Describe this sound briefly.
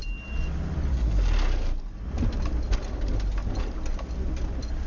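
Panel van driving slowly over rough, cracked dry ground, heard from inside the cab: the engine note rises and falls under a steady low rumble, with frequent rattles and clatters from the cabin and loose items.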